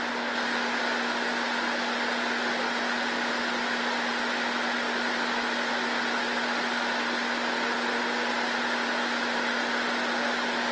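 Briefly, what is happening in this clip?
Steady hiss with a constant low hum from a running indoor fan, unchanging throughout.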